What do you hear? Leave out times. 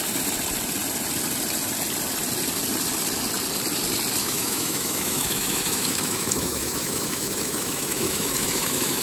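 Steady gush of water from the bottom tap of an IBC tote tank, pouring and splashing onto a plastic pond liner.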